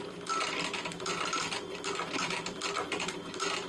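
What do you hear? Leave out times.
Pfaff sewing machine stitching.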